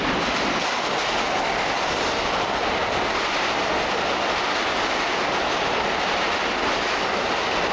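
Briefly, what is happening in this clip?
R46 subway train entering an underground station and rolling along the platform: a steady, loud rumble of steel wheels on rail, with repeated clicks of wheels over rail joints.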